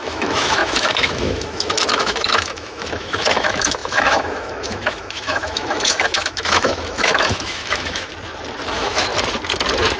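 Scattered clicks, scrapes and rustles of plastic wiring connectors and harness being worked loose from a 2003 Ford Expedition's fuse box.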